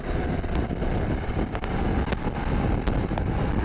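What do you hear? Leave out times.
BMW F900R parallel-twin engine running at riding speed, under a heavy rush of wind on the helmet microphone. The engine's pitch wavers a little with the throttle.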